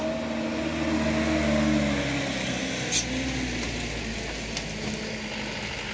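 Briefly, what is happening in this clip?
A motor vehicle engine running close by under slow pulling.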